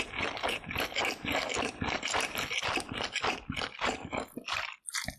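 Cold noodles being slurped up from their broth close to the microphone: a quick run of short wet sucks that thins out near the end.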